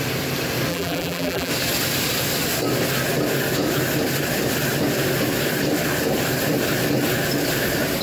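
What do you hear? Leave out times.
Stir-frying in a wok over a high-flame gas wok burner: the burner's steady roar under sizzling food, with a metal ladle scraping and knocking against the wok again and again.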